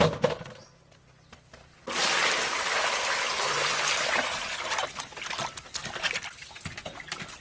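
Water splashing, then after a short pause water pouring, starting suddenly about one and a half seconds in and tapering off into small splashes and clicks.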